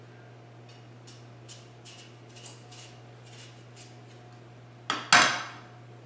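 Kitchen knife cutting cantaloupe slices away from the rind on a cutting board: a run of soft, short strokes, then about five seconds in the knife clatters down onto the board, loud and ringing briefly.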